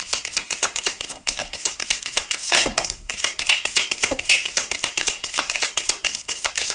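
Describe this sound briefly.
A tarot deck being shuffled by hand, cards passed from hand to hand in a quick, uneven run of crisp flicks and slaps.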